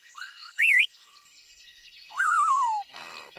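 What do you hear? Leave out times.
Birds calling over a steady background of chirps.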